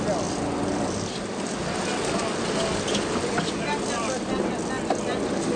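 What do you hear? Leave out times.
Steady low drone of a sportfishing boat's engines idling, with wind buffeting the microphone.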